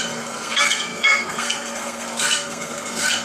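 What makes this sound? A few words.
exercise equipment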